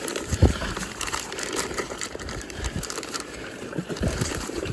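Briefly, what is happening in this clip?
Plastic zip-top bag crinkling and a towel rustling as they are handled inside an insulated soft cooler bag, with low handling bumps.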